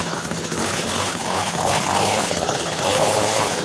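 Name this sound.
hedge trimmer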